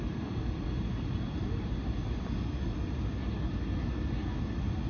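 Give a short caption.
Steady cabin noise inside an Airbus A320 on approach: its jet engines and the airflow make a constant low rumble, with a faint high whine over it.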